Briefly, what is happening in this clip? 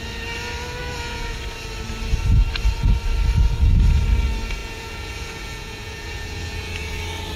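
Quadcopter drone's motors and propellers buzzing steadily in flight.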